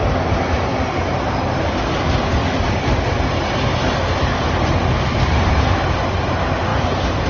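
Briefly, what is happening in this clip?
Loaded log wagons of a freight train rolling past close by: a steady low rumble with the wheels clicking over the rail joints.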